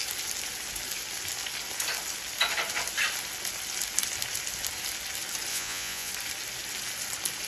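Bele fish with lemongrass and spices sizzling in a little water and oil in a stainless steel pan over high heat: a steady hiss with small crackles, which briefly grows louder about three seconds in.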